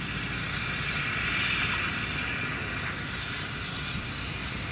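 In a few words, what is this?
steam locomotive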